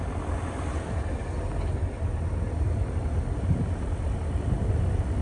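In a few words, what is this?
car engine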